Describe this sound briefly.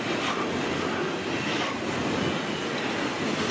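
Double-stack intermodal container cars of a freight train rolling past steadily, wheels clicking over the rails.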